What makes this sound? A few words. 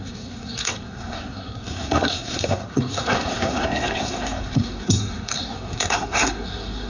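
crab shells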